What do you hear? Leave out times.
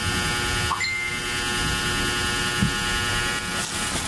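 A loud, steady buzzing drone with many overtones, holding one pitch throughout.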